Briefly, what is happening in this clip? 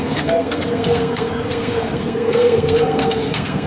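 Hand hedge shears snipping repeatedly through the twigs and leaves of a Fukien tea shrub: a run of quick, sharp, irregular clicks.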